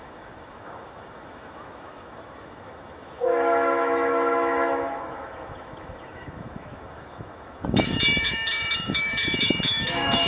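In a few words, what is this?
train horn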